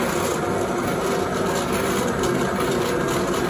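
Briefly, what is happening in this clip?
A click.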